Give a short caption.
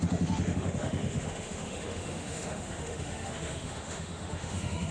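Crowd chatter over a vehicle engine running close by.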